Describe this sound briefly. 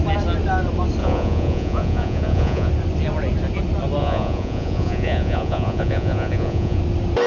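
Inside a moving bus.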